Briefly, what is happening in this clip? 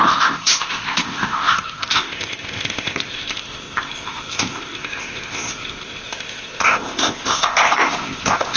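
Nina Ottosson plastic dog treat puzzle clattering and clicking as a dog noses and paws at it, knocking the bone-shaped plastic pegs and pieces about to get at the treats. The clicks and knocks come in busy bursts with quieter pauses between.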